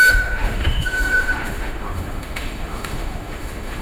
Chiang Kai-Shek Memorial Hall Station - soundwalk
The road from the ground, Then go into the MRT station, Sony PCM D50 + Soundman OKM II
Taipei City, Taiwan, 6 September